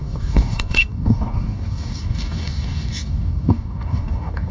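Scattered sharp knocks and clicks of rod, reel and kayak being handled while a hooked fish is fought, over a steady low rumble.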